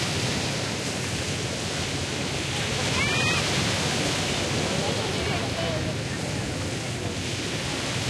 OCEAN Large beach with medium crowd
Large beach atmosphere with some crowd
ocean, coast, seaside, shore, sea, water, atlantic, crowd, beach, waves, wave